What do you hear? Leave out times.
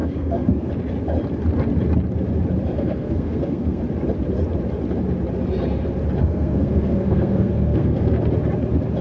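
Road and engine noise heard from inside a moving car's cabin: a steady low rumble.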